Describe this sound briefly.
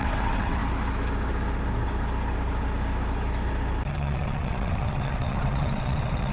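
Diesel semi-truck engine running as the tractor-trailer hauls a loaded lowboy.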